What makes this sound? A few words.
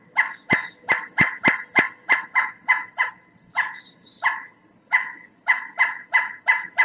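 animal call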